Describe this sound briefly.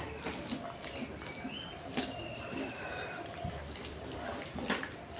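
Fingers mixing and mashing soft, starchy rice with mashed vegetables on a steel plate: faint wet squishing with irregular small clicks of fingertips against the metal.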